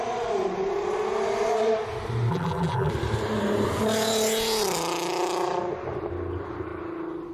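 A lowered Volkswagen Golf drives past. Its engine note rises and falls, is loudest about four seconds in as the car goes by with the pitch dropping, then fades away.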